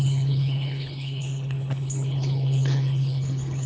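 A steady low hum with several short bird chirps over it.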